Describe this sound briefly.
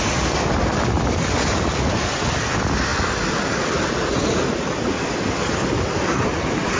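Sea surf breaking and washing over shoreline rocks, with wind buffeting the microphone.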